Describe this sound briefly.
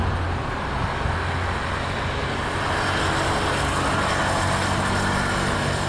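Sport motorcycle engine on a circuit, its pitch falling and rising as the bike slows for corners and accelerates out of them.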